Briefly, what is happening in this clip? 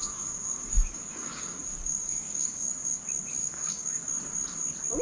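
Steady high-pitched drone of insects in the grass.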